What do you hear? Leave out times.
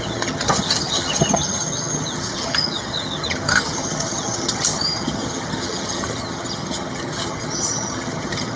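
Small birds chirping: many short, high calls scattered irregularly, with a few sharp clicks, over a faint steady background.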